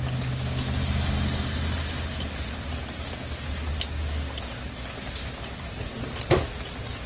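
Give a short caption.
Steady rain falling, an even hiss with scattered drop taps.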